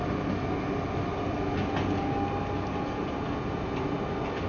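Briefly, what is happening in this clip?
RER B Z 20900 electric multiple unit pulling away: a steady low hum and whine.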